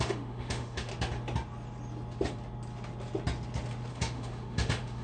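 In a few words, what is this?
popcorn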